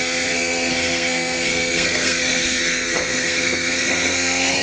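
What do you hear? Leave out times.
Small two-stroke brush-cutter engine (Mitsubishi T140) driving a bicycle.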